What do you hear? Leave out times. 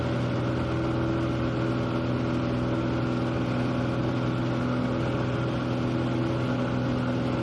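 Light airplane's engine and propeller droning steadily in flight, heard inside the cabin.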